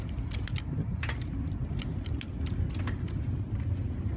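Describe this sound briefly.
Bicycle being ridden on a paved street: a steady low rumble, wind on the microphone and tyres on the road, with many small sharp clicks and rattles from the bike's parts.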